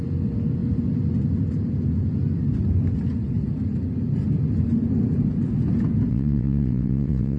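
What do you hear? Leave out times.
Airliner cabin noise heard from a window seat over the wing.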